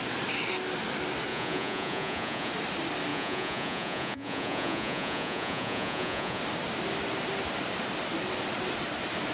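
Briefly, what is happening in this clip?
Waterfall.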